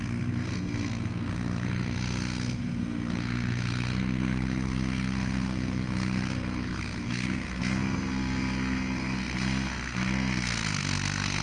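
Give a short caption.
Yanmar YM3000 tractor's three-cylinder 3T84 diesel engine running under load as it pulls a round baler.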